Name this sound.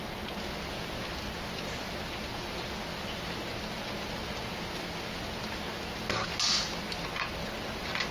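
airsoft rifle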